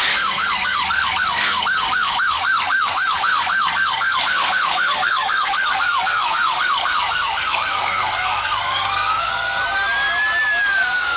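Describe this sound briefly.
Fire engine sirens sounding together as the trucks pass.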